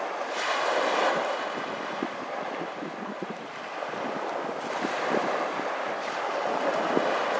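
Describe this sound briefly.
Small sea waves breaking on a pebble beach and washing back.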